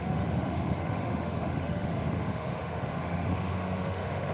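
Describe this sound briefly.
Komatsu WA470-8 wheel loader's diesel engine working steadily as the loader digs into the pile and carries its bucket.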